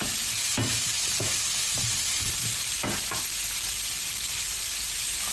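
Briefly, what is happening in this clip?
Food sizzling as it fries in a pan.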